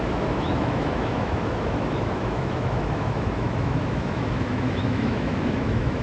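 Steady low rumble of wind outdoors, with two faint, brief high chirps: one about half a second in and another near five seconds in.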